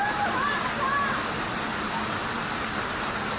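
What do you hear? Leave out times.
Water running steadily down water-park slides and splashing into the pool below, with faint distant voices.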